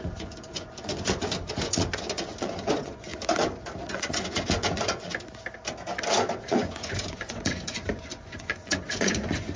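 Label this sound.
evaporator coil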